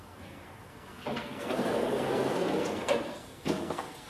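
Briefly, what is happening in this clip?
A door being worked.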